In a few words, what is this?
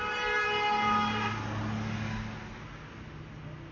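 vehicle horn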